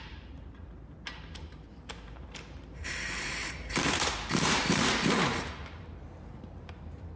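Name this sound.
power wrench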